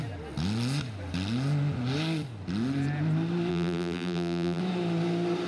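Side-by-side off-road buggy's engine revving up and down in quick repeated surges as it drives over dirt mounds, then held at a steady high rev from about halfway through.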